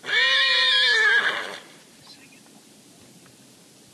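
A horse whinnying once: a single call of about a second and a half that holds one pitch, then wavers as it fades.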